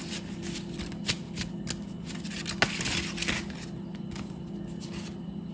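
A deck of cards being shuffled by hand: a run of quick papery clicks and rustles, densest about three seconds in.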